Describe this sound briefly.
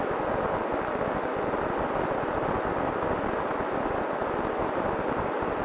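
Steady rush of airflow and propeller noise on the onboard camera of a Volantex Ranger RC plane in cruising flight, with a faint steady whine from its electric motor.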